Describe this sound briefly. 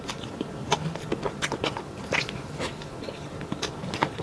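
Close-miked mouth sounds of someone eating soft cream sponge cake: small wet smacks and clicks of chewing, coming irregularly.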